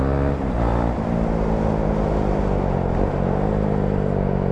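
Motorcycle engine running while riding, with the rush of air and road under it. The engine pitch falls a little under a second in, then settles and changes again about three and a half seconds in.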